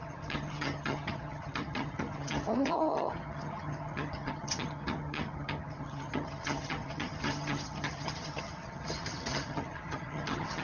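Backyard hens pecking and scratching at the coop floor litter, a scatter of small sharp clicks throughout, with one loud hen call about two and a half seconds in, lasting under a second, over a steady low rumble.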